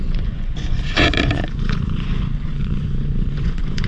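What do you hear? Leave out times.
A cat purring steadily while it is stroked, right beside the microphone.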